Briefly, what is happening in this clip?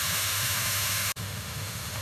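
Meat frying in hot oil in a pot, a steady sizzle stirred with a silicone spatula, over a steady low hum.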